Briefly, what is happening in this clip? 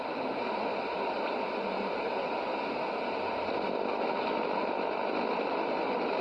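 Sony ICF-2001D shortwave receiver tuned to 6160 kHz AM, its speaker giving a steady hiss of static and band noise with no clear programme audible.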